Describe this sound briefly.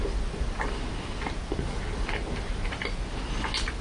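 Close mouth sounds of someone chewing a chewy chocolate macaron.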